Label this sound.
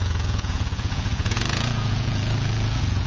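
ATV engine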